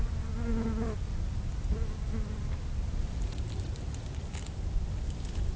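A flying insect buzzing past close by, once for over a second and again briefly about one and a half seconds in, over a low rumble. Faint crackles of dry leaf litter follow as rabbit fur is picked off the ground.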